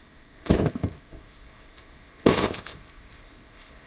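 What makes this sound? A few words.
cracking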